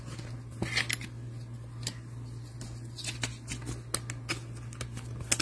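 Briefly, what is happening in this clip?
Hands handling trading-card packaging and Panini Prizm football cards: scattered light clicks, snips and rustles, as a cardboard hanger box is opened and its cards sorted. A steady low hum sits underneath.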